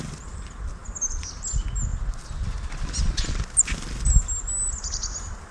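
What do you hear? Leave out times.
Songbirds chirping and calling.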